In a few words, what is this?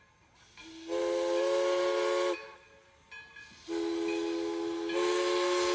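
steam whistle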